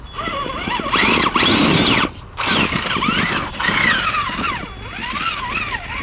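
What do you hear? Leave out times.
Traxxas Summit RC truck's brushed 775 electric motor and transmission whining, rising and falling in pitch with the throttle as it crawls over rocks, with scattered knocks of tyres and chassis on rock and dirt.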